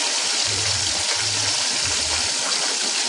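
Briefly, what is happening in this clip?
Pork chops frying in a pan of canola oil: a steady sizzle with faint scattered crackles.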